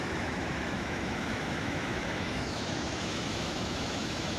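Muddy floodwater pouring over a weir in a steady rush. A little past halfway the rush turns hissier.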